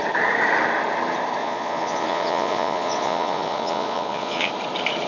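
Remote-controlled model Komatsu crawler bulldozer driving over dirt: a steady engine-like running noise, with small high squeaks and clicks and a brief high whine about half a second in.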